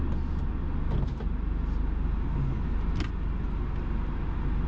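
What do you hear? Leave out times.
Vehicle engine idling, heard from inside the cabin as a steady low rumble, with a few faint clicks.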